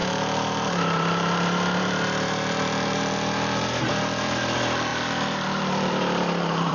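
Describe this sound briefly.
Muscle car engine revving hard for a burnout, its pitch rising and falling in long swells.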